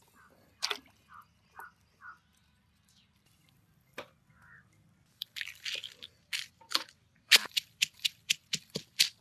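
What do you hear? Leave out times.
Curry vegetables (chillies, onions, tomatoes, ginger and garlic) being cut up with a knife.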